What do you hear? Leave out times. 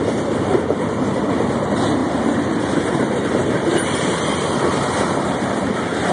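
Freight train boxcars rolling past at close range: a steady noise of steel wheels running on the rails.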